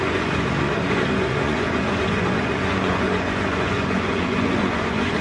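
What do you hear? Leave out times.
Verner 7U seven-cylinder radial aircraft engine running steadily with its propeller turning, on its first run.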